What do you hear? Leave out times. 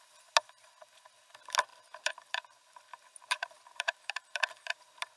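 Irregular clicking, rattling and knocking from a paddled canoe: paddle strokes and gear knocking against the hull and the boat-mounted camera.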